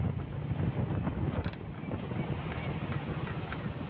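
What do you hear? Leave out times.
Motorcycle engine running while riding slowly in traffic.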